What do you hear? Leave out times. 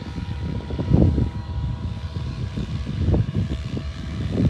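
Electric RC helicopter (Align T-Rex 700E) in flight: a steady whine of main rotor and motor, its pitch sweeping down and back up as it flies past.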